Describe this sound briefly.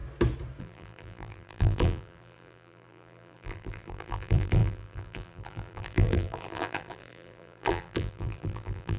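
Oiled hands patting, pressing and spreading a ball of dough flat on a wooden cutting board to make a thin msemen (rgag) sheet: irregular soft pats and slaps with a few sharper taps.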